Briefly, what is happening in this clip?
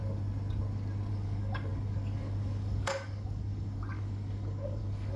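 A metal utensil clinking and knocking against a cooking pot a few times, over a steady low hum, as oil heats in the pot.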